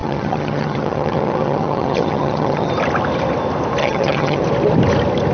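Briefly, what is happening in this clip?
Small waves lapping and trickling against a rocky shoreline in a steady wash, with scattered small splashes.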